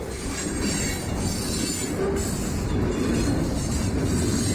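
Freight cars rolling past on the rails: a steady, loud rumble of wheels on track, with a thin high squeal of wheels running over it.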